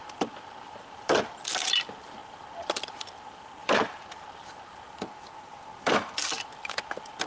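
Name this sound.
knife chopping wood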